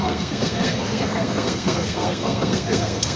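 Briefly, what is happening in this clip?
Train running at speed, heard from inside a carriage at an open window: a steady rumble with the wheels clicking over the rail joints.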